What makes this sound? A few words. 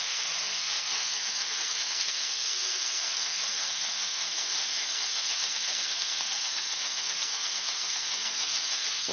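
angle grinder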